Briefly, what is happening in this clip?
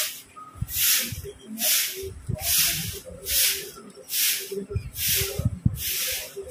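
Broom sweeping dust off paved concrete ground.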